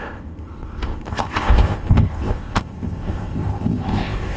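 Scattered dull knocks and clicks of a large freshwater drum being handled aboard a kayak, with a couple of heavier thumps about two seconds in.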